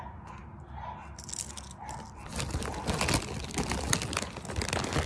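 Plastic packaging crinkling and rustling as it is handled, faint at first and getting louder and busier about halfway through.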